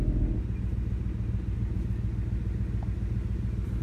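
Ford air suspension compressor running under a scan tool's active test, a steady low hum pumping air into the suspension; its higher tones drop away about half a second in.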